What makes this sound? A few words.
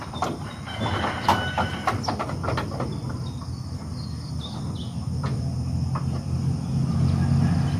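engine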